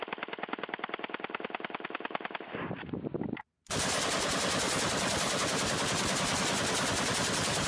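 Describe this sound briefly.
Fully automatic gunfire in three long runs of rapid shots, each cut off abruptly. The first comes from an AK-pattern rifle and sounds thinner.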